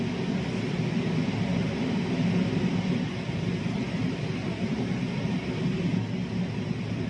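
Steady background rumble with hiss, even throughout.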